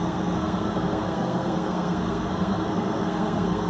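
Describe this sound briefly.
Steady background hiss with a low, even hum: room tone from running equipment, with no distinct event.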